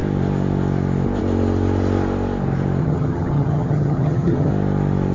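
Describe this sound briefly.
TVS Apache RTR 200 4V's single-cylinder engine under way, climbing in pitch under throttle.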